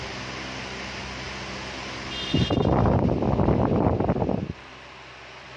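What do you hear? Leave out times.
Usha Maxx Air 400 mm stand fan running with a steady hum and rush of air.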